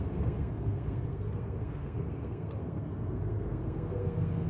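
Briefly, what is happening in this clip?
Steady low rumble of motor-vehicle traffic, with a few faint clicks from the juicer's plastic motor housing being handled.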